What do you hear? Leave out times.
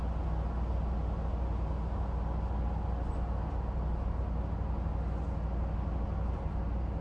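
Scania N230UD Enviro 400 double-decker bus's five-cylinder diesel running steadily, with a constant whine over the engine drone and a few light clicks.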